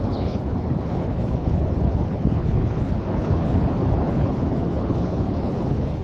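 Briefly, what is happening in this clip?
Wind buffeting the microphone: a loud, low rumble that swells and eases with the gusts. A few faint, brief high sounds come through now and then.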